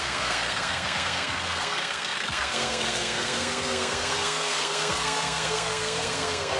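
Off-road vehicle engine revving hard, its pitch rising and falling, over dense steady noise.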